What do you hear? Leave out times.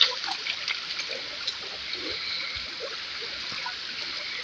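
Shallow river water running over a rocky bed, with small splashes and dribbles as feet are scrubbed with a stone in the water.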